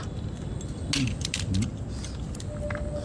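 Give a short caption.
Eating grilled clams: chewing and crunching with scattered small clicks of shells.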